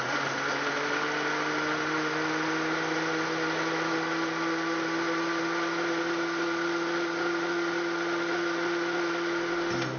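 Singer countertop blender motor running steadily at speed, blending pineapple chunks and orange pieces with juice into a liquid drink, then switching off about ten seconds in.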